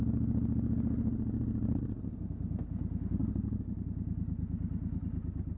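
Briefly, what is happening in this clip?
Triumph Scrambler 1200 XC's parallel-twin engine, raw and close.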